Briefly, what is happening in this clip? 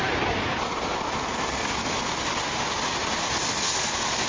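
Shinkansen bullet train passing through a station at high speed: a loud, steady rush of air and wheel noise.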